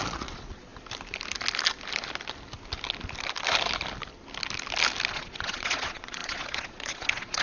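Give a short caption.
Silicone scrubbing gloves with rubber bristles rubbed and brushed against a microphone's metal grille: dense, irregular scratchy clicking and crackling that swells and eases in waves.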